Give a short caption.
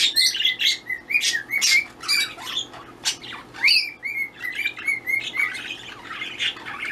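Pet parrots calling: a dense run of short chirps and squawks, with a couple of brief pauses.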